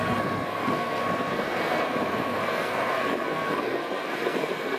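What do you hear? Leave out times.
AGCO White 6215 tractor's Cummins 8.3-litre six-cylinder diesel running steadily under load, pulling a John Deere 714 mulch-tiller through corn stalks.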